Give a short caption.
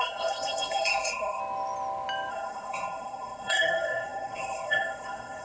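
Large metal tube wind chimes struck by the breeze, each strike ringing on in long sustained tones.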